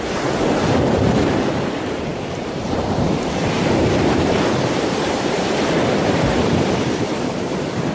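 Ocean waves surging and washing, swelling twice, then cutting off suddenly at the end.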